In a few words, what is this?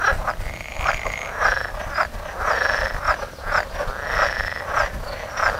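frog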